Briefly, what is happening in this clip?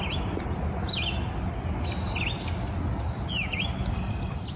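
Small birds chirping over a low outdoor rumble, typical of wind on the microphone, with a couple of faint sharp clicks.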